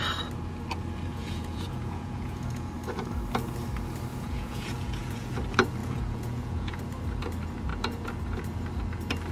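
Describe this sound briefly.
Small scattered metallic clicks and taps from a brake line fitting and bolt being handled and fitted onto a brake caliper, over a steady low hum.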